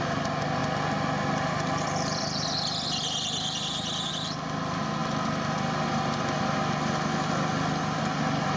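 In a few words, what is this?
4x4 engine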